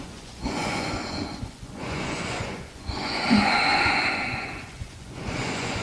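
A woman's faint, slow breathing: four audible breaths in a row, the third the longest and loudest, about three to five seconds in.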